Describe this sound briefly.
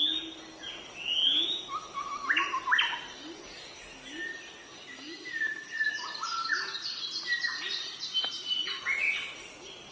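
Small birds chirping.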